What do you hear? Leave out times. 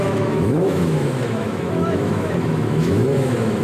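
Race-car engines in a pit lane.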